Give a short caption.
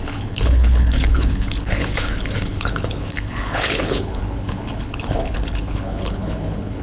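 Close-miked eating: biting and chewing, with many wet mouth clicks and smacks.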